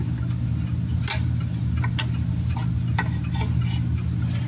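Clock ticking about once a second over a steady low hum, with light clicks as a brass clock movement plate is lifted out of the clamps of a drill-press bushing tool.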